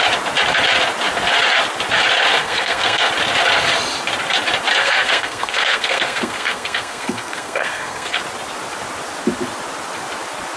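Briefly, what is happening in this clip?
Crinkling, rustling and clicking from hands working camp cooking gear, including the aluminium-foil windscreen around a soda-can stove.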